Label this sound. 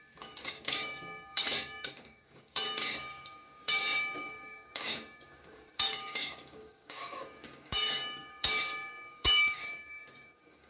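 spatula and pan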